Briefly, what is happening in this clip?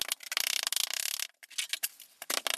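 Hand trowel and float scraping and rubbing over freshly packed deck mud, a sand and Portland cement mix, as a shower floor mud bed is screeded and smoothed, in repeated irregular gritty strokes with an occasional click of tool on tool.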